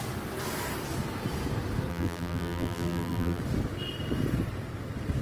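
Motorcycle engine running with steady road and traffic noise while riding slowly through a busy city street. Two brief high beeps sound near the middle.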